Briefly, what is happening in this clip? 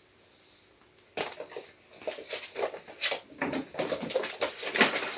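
Kittens play-wrestling on a rug.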